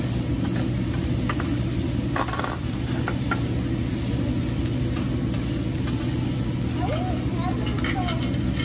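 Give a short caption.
Fried rice sizzling on a steel teppanyaki flat-top griddle while a metal spatula scrapes and flips it, with occasional taps of the spatula on the steel.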